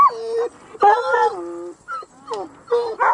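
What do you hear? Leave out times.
Sled dogs in harness making a general din of barking. After a sudden break, a dog gives a run of short whines and yelps, each cry dropping in pitch.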